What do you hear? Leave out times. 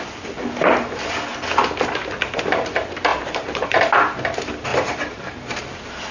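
Hands handling and fitting plastic parts of a split air conditioner's indoor unit: irregular clicks, taps and rustling.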